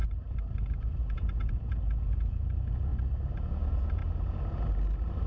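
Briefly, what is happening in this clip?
Cessna 172P's four-cylinder Lycoming engine and propeller at takeoff power during the takeoff roll and liftoff, a loud steady drone heard inside the cabin.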